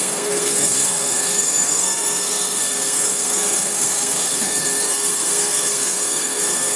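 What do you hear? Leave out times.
Electric mobile band sawmill (R100) cutting lengthwise through a log: the band blade saws steadily through the wood with an even, continuous rasp, and a steady hum runs under it.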